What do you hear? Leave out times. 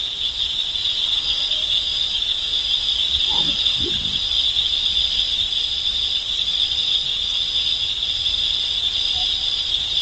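Night insect chorus: a steady high trill with a faster pulsing chirp above it, and a few faint, short, low sounds from time to time.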